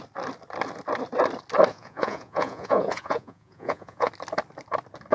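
Fishing hand line being hauled in hand over hand and wound onto a hand spool, making a rhythmic brushing and rubbing about two to three strokes a second, with a short lull about three and a half seconds in.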